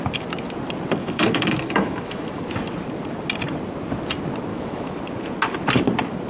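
Short clusters of clicks and knocks from gear and catch being handled on a fishing boat's deck, about half a second in and again near the end, over a steady hiss of wind and water.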